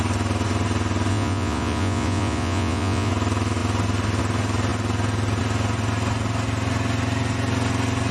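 An engine running steadily at an even speed, with a low, constant hum.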